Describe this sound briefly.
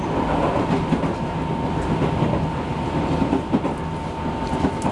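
Tobu 6050 series electric train running along the line, heard inside the carriage: a steady rumble of wheels on rail with scattered clicks at the rail joints and a faint steady high tone.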